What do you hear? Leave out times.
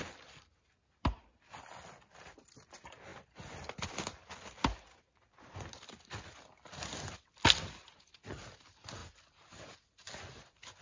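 Footsteps crunching through snow and piled dead branches, with brush rustling and twigs cracking in an uneven pace.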